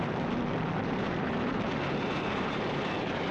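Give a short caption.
Lockheed P-38's twin V-12 engines running at speed as the fighter makes a low pass.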